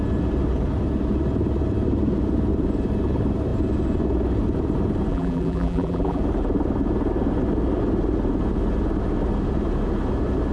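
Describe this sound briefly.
Airbus H125 (AS350 B3e Esquilo) helicopter, its Arriel 2D turboshaft engine and rotor running steadily: a constant low drone with several steady tones held over it.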